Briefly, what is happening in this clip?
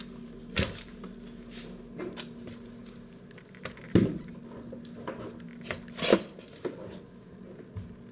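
Scattered knocks and clicks at irregular intervals over a steady low hum.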